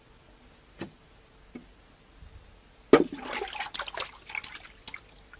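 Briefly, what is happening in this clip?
A splash as a live fish is let go into a river.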